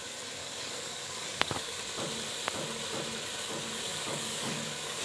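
A pot of fish curry cooking over an open wood fire: a steady hiss and sizzle, with two sharp clicks about one and a half and two and a half seconds in.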